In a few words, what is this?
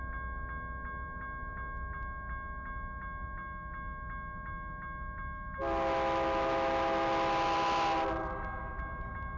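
train horn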